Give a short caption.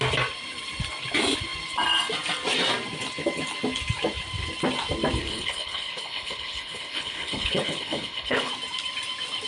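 Close-up eating sounds.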